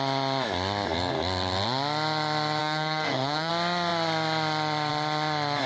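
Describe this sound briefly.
Two-stroke chainsaw at full throttle ripping lengthwise along the grain of a hard log.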